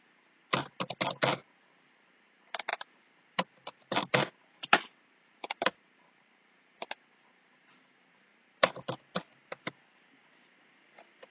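Computer mouse and keyboard clicking in short bursts of a few quick clicks, with pauses of a second or so between bursts.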